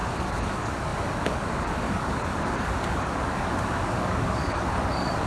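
Steady outdoor background noise, with one faint click about one and a half seconds in.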